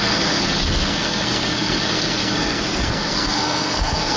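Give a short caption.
John Deere compact tractor's diesel engine running steadily at idle, with a few faint knocks.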